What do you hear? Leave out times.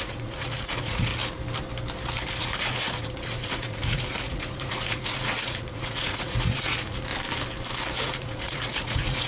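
Bowman baseball card packs being handled by hand: foil wrappers crinkling and tearing, and cards rustling and flicking as they are sorted, in many short, irregular crackles. A faint steady hum runs underneath.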